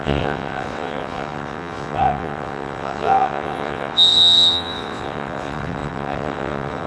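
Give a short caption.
Amateur football match on an artificial pitch: players shout across the field and the ball is kicked now and then with sharp thuds.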